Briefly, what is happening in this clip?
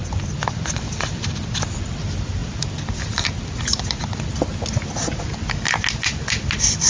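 Small parts of a Shimano spinning reel being handled and fitted together: scattered light clicks and rattles of metal gears and shafts against the plastic reel housing, with a quick run of clicks late on.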